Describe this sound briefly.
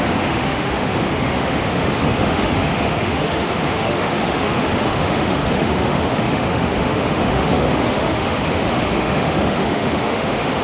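Surf on a sandy beach: a steady, even rush of waves with no breaks.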